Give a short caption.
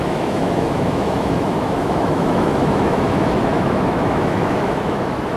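Ocean surf.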